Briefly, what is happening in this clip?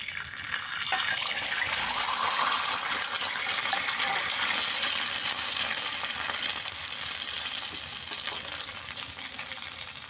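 An egg frying in hot oil on a flat iron griddle.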